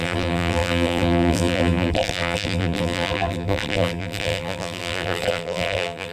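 Cut pieces of rohu fish being turned and rubbed by hand in a steel bowl to coat them with turmeric and salt: wet squelching and scattered knocks and clicks of fish against the metal, with one sharp knock about one and a half seconds in. A low steady hum sits under the first half.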